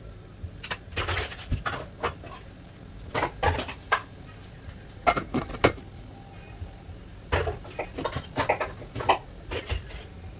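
Cookware clattering: a wooden spatula knocking against a stainless-steel pot and a glass lid clinking onto its rim, in several short bursts of knocks over a steady low rumble.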